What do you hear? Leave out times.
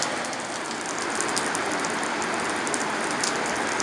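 Heavy rain falling steadily: a dense hiss with the close patter of individual drops.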